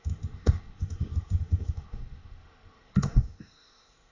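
Computer keyboard and mouse clicks: a quick run of short, dull keystroke taps, then a louder pair of clicks about three seconds in.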